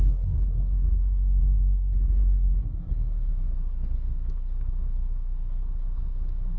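Acura RSX engine running at low revs, a steady low rumble heard from inside the cabin as the car rolls slowly at walking pace.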